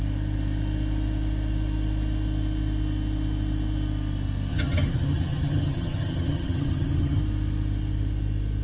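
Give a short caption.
Cat 304 mini excavator's diesel engine running steadily.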